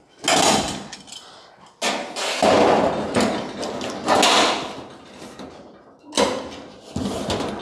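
A hand-shaped sheet-metal roof panel shifting and knocking against the truck cab as it is pressed into position: about five short metallic scrapes and knocks with brief pauses between them.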